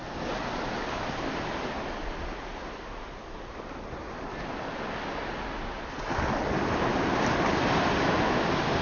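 A steady rushing noise like surf washing, fading in at the start and swelling louder about six seconds in.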